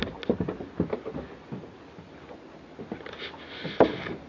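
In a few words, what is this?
footsteps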